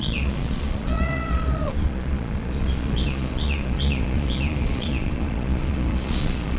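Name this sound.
cat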